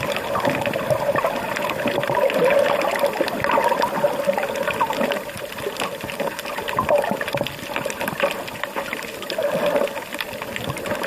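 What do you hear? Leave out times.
Water trickling and gurgling close by, uneven and bubbly.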